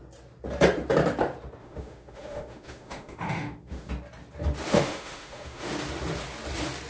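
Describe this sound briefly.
Cardboard shipping box being opened by hand: scrapes and a few sharp knocks as the tape and flaps are worked open.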